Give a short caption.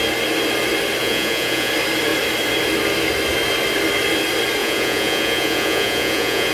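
Electric mixer running at a steady speed, beating softened cream cheese.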